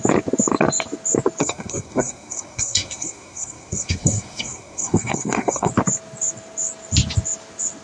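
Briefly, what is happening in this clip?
Irregular light clicks, knocks and rustles of a camera being handled and turned around over a workbench, over a faint steady hum.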